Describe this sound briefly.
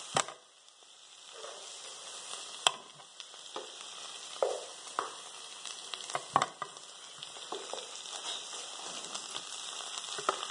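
Ribs frying in a sticky glaze in a frying pan: a steady sizzle.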